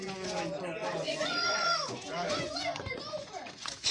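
Several voices talking over one another, children's among them, with one high held call about one and a half seconds in. None of it is clear enough to make out as words.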